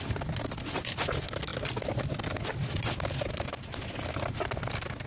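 Irregular light clicks, taps and scrapes of a screwdriver and hands on the plastic underside of an Acer Aspire 1 laptop as the last bottom-case screws are taken out and set down.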